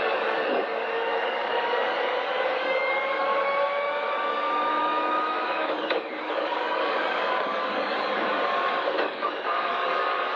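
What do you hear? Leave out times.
Rally car engine heard from inside the cabin, accelerating hard through the gears: after a quieter start.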